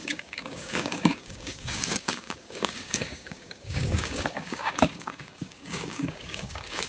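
Footsteps pushing through forest undergrowth: dry fallen leaves and twigs crackling and snapping irregularly, with plants brushing and rustling against the legs.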